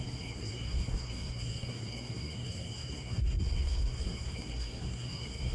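Crickets chirping in a steady, high-pitched pulsing chorus, with a few low thuds about three and a half seconds in.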